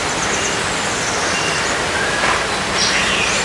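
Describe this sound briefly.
Steady background hiss of ambient noise with a few short, high bird chirps and whistles.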